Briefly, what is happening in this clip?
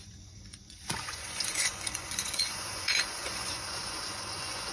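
A metal measuring spoon and other utensils clinking and knocking against a stainless steel saucepan as sugar, water and cardamom seeds are added.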